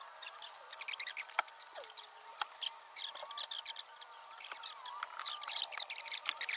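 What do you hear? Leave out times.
Scattered clicks, scrapes and knocks of a long wooden beam being handled and set down on an old brick foundation wall, with footsteps on loose brick rubble.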